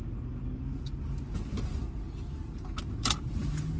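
Car running, heard from inside the cabin as a steady low rumble, with a few light clicks and a sharper click about three seconds in.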